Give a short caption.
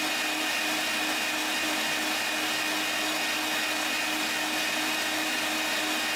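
Electric meat grinder's motor running steadily, with a steady whine, while grinding tofu.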